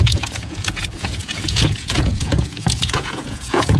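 Car wiring harness being handled under the dashboard: irregular clicks and taps of plastic connectors, with rustling of the wire bundle as it is worked loose.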